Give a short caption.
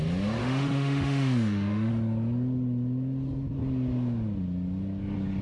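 Toyota Prado 120-series engine running steadily under load on an off-road climb.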